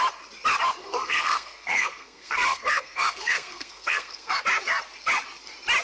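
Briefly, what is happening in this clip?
Several dogs barking and yelping at a king cobra in quick, overlapping bursts as they lunge at it.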